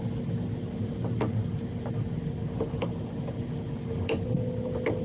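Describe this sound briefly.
Small plastic dropper bottles set down into the drilled holes of a wooden holder.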